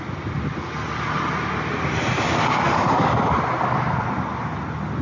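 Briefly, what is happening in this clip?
A vehicle passing on the road.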